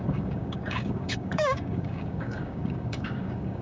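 A person drinking soda from a glass bottle: quiet swallowing with small clicks, and one brief squeak that falls in pitch partway through.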